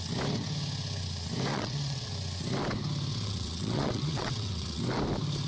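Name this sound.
truck engine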